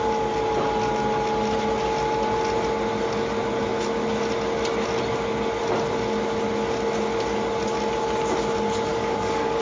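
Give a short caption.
DQ class diesel locomotive hauling a loaded ore train.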